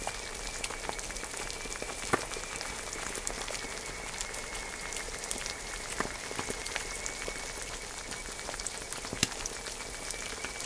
[pl] Smażenie jajecznicy na maśle
V4V
[eng] Frying scrambled eggs in butter
V4V rulez